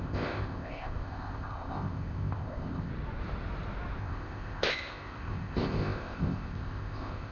Sec., Fuxing Rd., East Dist., Taichung City - Baseball Batting Field
Baseball Batting Field, Zoom H4n+ Soundman OKM II
Dong District, Taichung City, Taiwan